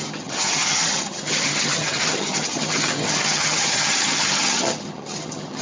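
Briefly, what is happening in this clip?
Broom bristles scraping across paving stones as a Weimaraner pushes the broom along, in long scraping strokes broken by short pauses.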